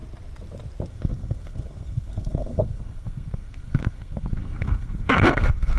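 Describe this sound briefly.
Seawater splashing and gurgling around a GoPro action camera as it goes under the surface and comes back out, with a muffled low rumble while it is underwater. There are three loud spells of splashing.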